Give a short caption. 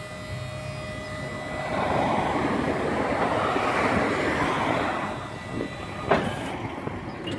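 Cityfort electric utility vehicle working.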